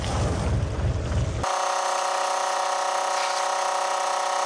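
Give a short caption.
Water from a garden hose spraying against the metal tank and fan housing of an airblast orchard sprayer.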